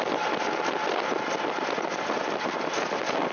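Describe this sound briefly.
Hoofbeats of a field of trotting harness horses on a dirt track, with their sulkies rolling behind, making a dense, rapid, steady clatter.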